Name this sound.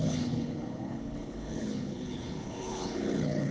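motorcycle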